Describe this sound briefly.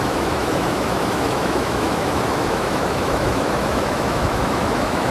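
Water rushing steadily over the rock ledges of a lake spillway waterfall and through the shallow rapids below it.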